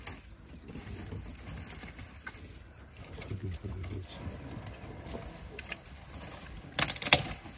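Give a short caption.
An African elephant feeding: rustling and tearing of dry grass and twigs as its trunk pulls them up.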